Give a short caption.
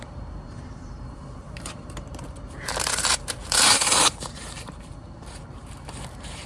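Daikin split-system outdoor unit running steadily, heaps quieter now that it has been repaired.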